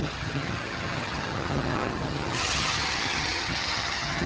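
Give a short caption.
Road traffic on a wet road: tyre hiss and car engines.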